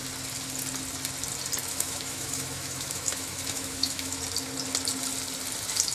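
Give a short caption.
Köfte ground-meat patties frying in hot oil in a nonstick pan: a steady sizzle with dense fine crackling spatter.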